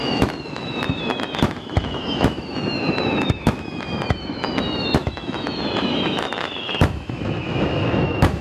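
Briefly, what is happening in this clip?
Fireworks display: a dense string of sharp bangs and crackles.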